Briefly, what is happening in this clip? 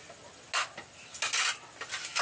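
Dishes and kitchenware clinking and knocking in scattered sharp strikes.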